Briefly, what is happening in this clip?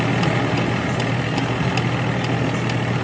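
Costway EP21684 twin-tub mini washing machine on its spin cycle, the motor running with a steady hum. The spin basket is turning slower than it should, which the owner suspects is a slipping belt from the motor to the spinner.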